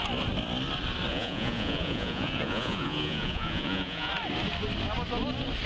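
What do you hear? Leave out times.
Enduro dirt-bike engines revving up and down in short blips under load, the pitch rising and falling again and again.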